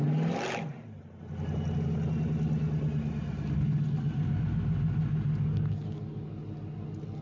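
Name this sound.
truck engine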